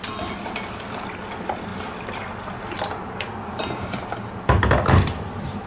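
A hand rummaging in a stainless steel bowl of chopped onion and tucking the pieces into a clay roasting pot: light clicks and scrapes of onion against the steel, with one louder, deeper knock about five seconds in.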